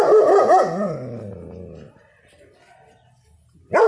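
Six-month-old German Shepherd puppy barking loudly in a quick run of barks that trail off into a drawn-out falling note, about two seconds long. A second run of barks starts near the end.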